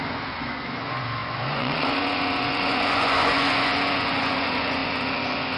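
Full-size SUV's V8 engine revving: the pitch climbs about one and a half seconds in and is then held at high revs, loudest near the middle.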